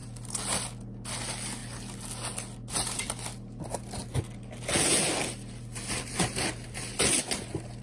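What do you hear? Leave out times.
Plastic cling wrap crinkling and rustling as it is pulled out and stretched over a stainless steel mixing bowl, with a few louder crackles along the way.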